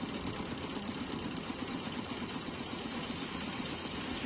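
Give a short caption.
Engine-driven paddy drum thresher running steadily, its small engine and spinning spiked drum going together, with a hiss that swells and fades as rice sheaves are held against the drum and the grain is stripped off.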